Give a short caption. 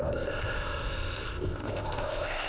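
A scuba diver breathing out through a regulator underwater, heard from an underwater camera.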